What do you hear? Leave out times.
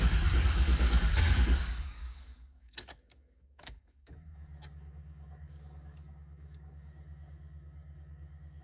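1990 Chevrolet Camaro's engine on a test start.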